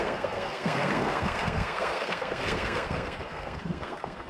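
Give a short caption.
Rushing water of a river rapid around a canoe, with the splash of paddle strokes.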